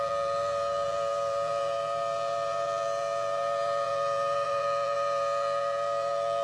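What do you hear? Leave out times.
Federal Thunderbolt 1003 civil defense siren sounding a full alert: one steady, unbroken tone at an even level. It holds without the usual rise and fall of a turning horn, because the horn's rotator is broken and the horn stays fixed.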